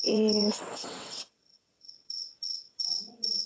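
Steady high-pitched chirping, short even chirps about three times a second, with a brief voice sound and a short rush of noise about half a second in.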